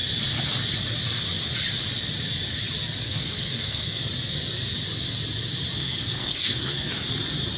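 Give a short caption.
Short, high-pitched macaque squeals from a monkey pinned and mounted by a larger male. A few single squeals come early.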